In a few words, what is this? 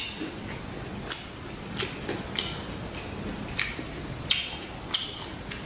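vegetables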